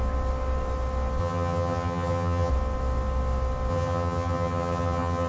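Steady electrical hum with a low rumble, even and unchanging: background noise of the recording.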